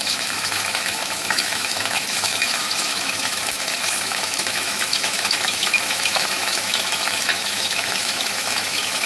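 Cornflour-coated chicken pieces frying in hot oil in a pan: a steady sizzle with many small crackles and pops, as more pieces are dropped in one at a time.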